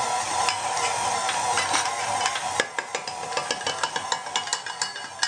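KitchenAid stand mixer running on speed 2 with its dough hook kneading bread dough, a steady motor whine. About halfway through, a quick run of light clicks and knocks starts as flour is poured into the bowl from a metal measuring cup.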